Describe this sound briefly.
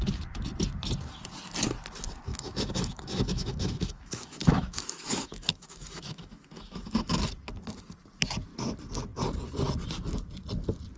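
Razor blade scraping an old gasket, stuck down with adhesive, off the metal face of an outboard fuel lift pump housing, in repeated short irregular strokes.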